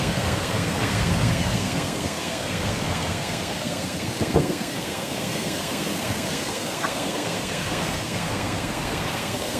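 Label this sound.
rainstorm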